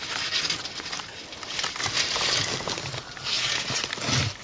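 Rustling and crackling in dry wood shavings and litter, with scattered small clicks.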